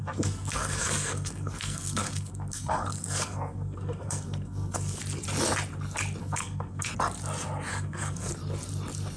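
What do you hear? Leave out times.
Close-miked eating of mutton curry with rice by hand: wet chewing, lip smacks and mouth clicks throughout.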